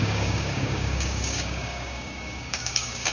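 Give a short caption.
Electric arc welding on a galvanized steel tube window grill frame as its joints are full-welded: a steady crackling hiss over a low hum.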